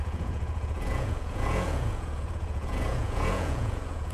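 KTM 390 Adventure's single-cylinder engine idling and revved twice by throttle blips, about two seconds apart, each rising and falling back to idle.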